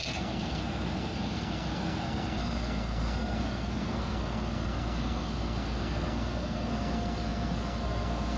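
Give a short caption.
JCB 3DX backhoe loader's diesel engine running steadily under load as the backhoe digs soil, with a few sharp knocks scattered through.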